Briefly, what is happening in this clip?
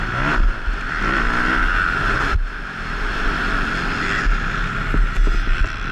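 Motocross dirt bike engine racing on a dirt track, its revs rising and falling over and over as the rider accelerates and backs off. A steady low wind rumble runs under it on the helmet-mounted camera.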